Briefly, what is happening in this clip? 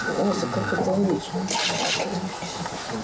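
Low, indistinct murmuring human voices.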